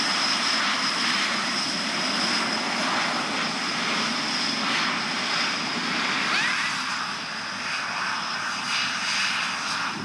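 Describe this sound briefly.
Panavia Tornado jet engines: first the loud, full noise of the takeoff run with afterburners lit.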